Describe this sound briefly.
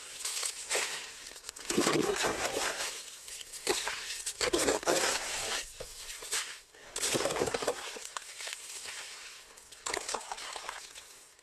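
Water sloshing and splashing in a hole freshly drilled through lake ice with a hand ice auger, in repeated bursts.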